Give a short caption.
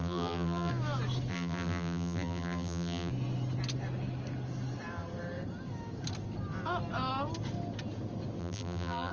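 Steady low hum and rumble of a car heard from inside the cabin.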